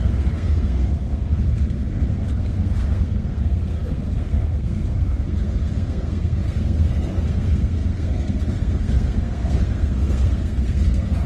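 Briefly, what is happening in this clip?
Freight train tank cars and covered hopper cars rolling past close by: a steady low rumble with wheels clacking over rail joints.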